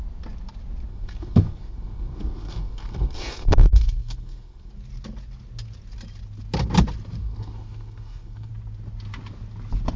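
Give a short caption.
Getting into a car.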